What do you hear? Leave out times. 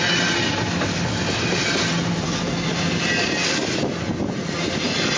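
BNSF double-stack container train's well cars rolling past at close range: a loud, steady rumble of steel wheels on the rail with clatter from the passing trucks.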